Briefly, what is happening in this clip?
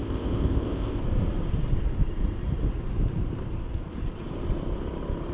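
Wind buffeting the microphone over the steady hum of a Honda PCX scooter's single-cylinder engine and its tyres on wet asphalt, riding at low city speed.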